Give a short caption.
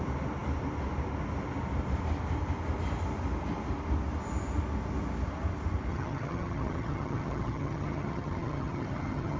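MTR M-Train electric multiple unit running at speed through a tunnel, heard from inside the carriage: a steady, loud, deep rumble of wheels and running gear on the track.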